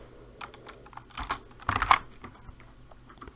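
Typing on a computer keyboard: scattered keystrokes, with a louder cluster of key presses about one and a half seconds in.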